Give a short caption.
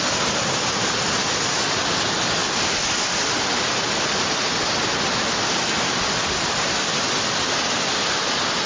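Ocean surf breaking and washing ashore in a steady rush.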